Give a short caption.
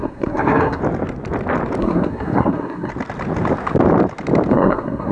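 Wind and movement rustle on a body-worn camera.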